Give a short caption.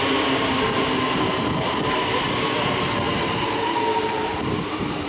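Electric motor whine and wheel-on-rail noise from Melbourne HCMT electric metro trains.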